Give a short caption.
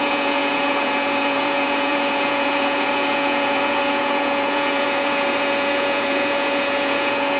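Built-in electric air pump of a SoundAsleep Dream Series queen air mattress running steadily as it inflates the mattress: an even motor hum with a thin high whine above it.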